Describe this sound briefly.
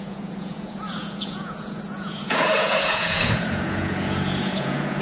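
A brood of nestlings calling to be fed.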